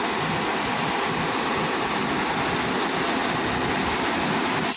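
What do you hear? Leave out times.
A large intercity coach's diesel engine running at low speed close by as the coach moves slowly past, growing slightly louder.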